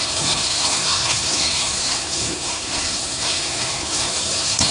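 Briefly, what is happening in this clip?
Cooked carrot mixture sizzling in a nonstick frying pan while a wire potato masher stirs and coarsely mashes the softened carrots, scraping through the mash.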